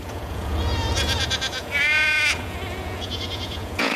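Boer goats bleating: a fainter bleat just over a second in, then a louder, clearer half-second bleat about two seconds in.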